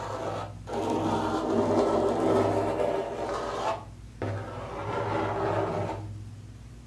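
A feather scraped and brushed across the skin of a frame drum, making a scratchy rubbing in several strokes with short breaks between them. The rubbing grows quieter near the end.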